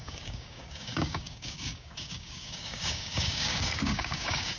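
Plastic wrapping crinkling and rustling while debris is shifted by hand, with irregular knocks of hard items bumping together, the loudest about four seconds in.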